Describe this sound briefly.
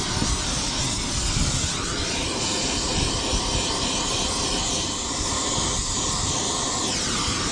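A handheld gas torch clicks a few times.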